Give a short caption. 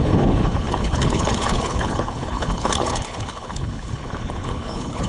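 Mountain bike descending a dry dirt downhill trail: tyres rumbling over the dirt and wind buffeting the helmet-camera microphone.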